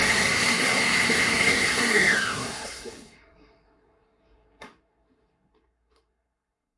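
Kenwood food processor running with a steady whine as it chops crumbs, then switched off: the whine falls in pitch as the motor winds down and stops about three seconds in. A single sharp click follows about four and a half seconds in.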